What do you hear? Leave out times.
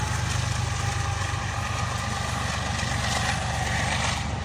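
Diesel-electric freight locomotives running with a steady, loud engine drone and a strong low hum.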